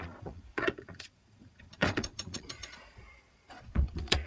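Plastic knocks and clicks of a corded hammer drill and its side handle being handled on a wooden workbench, with a quick run of small ratchet-like clicks about two seconds in.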